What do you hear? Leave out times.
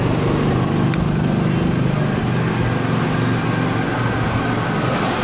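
Steady low background rumble, like a motor or distant traffic.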